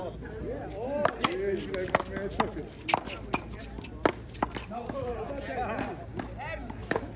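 Paddleball rally: solid paddles striking a rubber ball and the ball smacking off a concrete wall, a run of sharp cracks starting about one and a half seconds in and lasting to about four and a half seconds in, with one more near the end.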